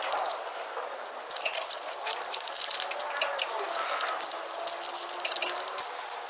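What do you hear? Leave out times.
Irregular light metallic clicks and clinks of hand tools and engine parts being handled and fitted.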